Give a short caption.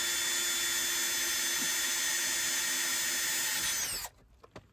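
Cordless drill with a 5/32-inch bit boring through a stainless steel slide ski.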